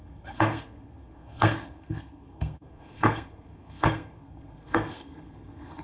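Knife slicing button mushrooms on a wooden cutting board: five sharp knocks of the blade on the board, about a second apart, with a couple of lighter taps between. Soft low thuds near the end.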